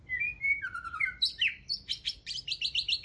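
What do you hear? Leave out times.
White-rumped shama singing.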